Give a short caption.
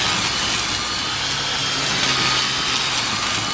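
Cordless string trimmer's electric motor whining steadily as it cuts weeds, its pitch wavering a little with the load, with a few sharp ticks from the line striking something.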